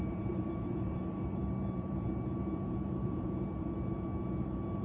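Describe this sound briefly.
Jet airliner engines and airflow heard inside the cabin in flight: a steady, loud rumble with a constant high whine over it.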